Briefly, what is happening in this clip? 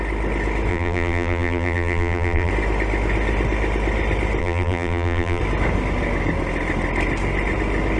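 The Detroit Diesel Series 60 12.7 L straight-six of a 1993 Kenworth T600 dump truck running steadily while its PTO-driven hoist raises the dump bed.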